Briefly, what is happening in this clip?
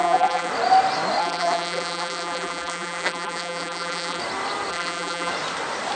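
Outdoor ambience with birds calling.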